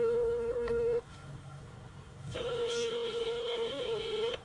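Telephone ringing tone heard through a smartphone's speaker while a call connects: a steady buzzing tone sounding twice, once for about a second and then for about two seconds, with a short tap on the screen about a second in.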